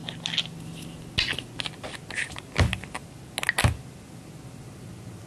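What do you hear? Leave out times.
Small clicks and taps of nail polish bottles and their plastic caps being handled and unscrewed. A quick run of light clicks comes first.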